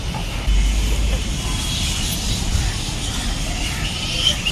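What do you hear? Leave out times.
Garden ambience: birds chirping and insects calling.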